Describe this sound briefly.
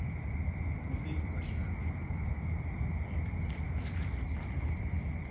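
Night insects, crickets, chirring as a steady, unbroken trill at two high pitches, over a low steady hum.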